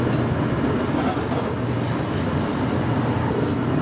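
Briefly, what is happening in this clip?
Landis shoe finisher running, its long shaft of sanding wheels and brushes spinning steadily, while the remains of a worn shoe sole are pressed against a sanding wheel and ground down flat to take a new sole.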